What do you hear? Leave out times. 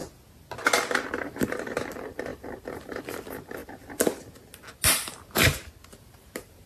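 Slime being scraped out of thin plastic tubs and squeezed and folded by hand: irregular sticky crackles and sharp pops.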